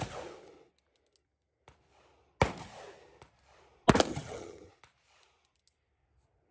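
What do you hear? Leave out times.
Three shots from a 3-inch Colt King Cobra .357 Magnum revolver firing 158-grain .357 Magnum rounds.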